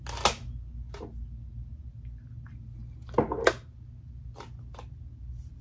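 A few sharp clicks and clacks of small objects being handled and set down, the loudest a quick double clack about three seconds in, over a low steady hum.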